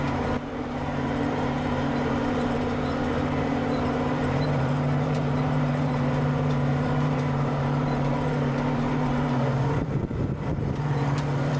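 Case IH JX95 tractor's diesel engine running steadily under load, heard inside the cab while pulling a fertilizer spreader buggy across the field. About ten seconds in, the steady engine hum breaks up into a rougher, noisier sound.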